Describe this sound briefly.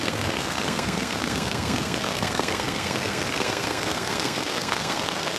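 Heavy rain pouring steadily on the ground and roofs.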